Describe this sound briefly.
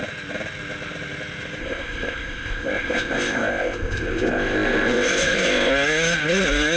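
Dirt bike engine revving up and down through the gears.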